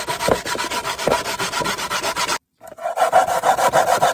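Fresh coconut being grated by hand on a stainless steel box grater: rapid, even rasping strokes. They break off briefly about two and a half seconds in and go on louder just after.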